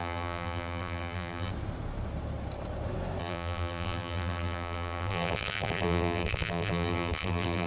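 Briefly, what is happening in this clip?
Pickup truck engine running at low speed with a steady low hum as it pulls in and stops.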